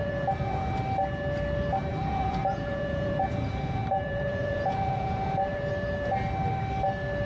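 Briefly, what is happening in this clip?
Railway level-crossing alarm sounding steadily, two tones alternating high and low in an even repeating pattern, over the low rumble of an approaching KAI CC 201 diesel locomotive.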